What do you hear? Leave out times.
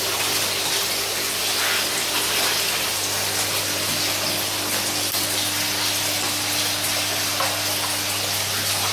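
Saltwater reef aquarium's water circulation running: a steady wash of moving water over a constant low hum, with a few faint ticks.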